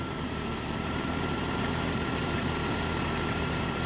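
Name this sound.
car engine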